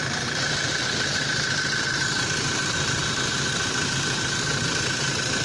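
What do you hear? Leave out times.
Toyota Innova diesel engine idling steadily with a constant high whine over the low drone, running after a new fuel filter was fitted and primed.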